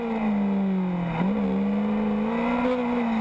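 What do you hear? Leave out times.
Formula Student race car engine heard from onboard, its pitch rising and falling again and again as the car accelerates and slows through a run of tight corners.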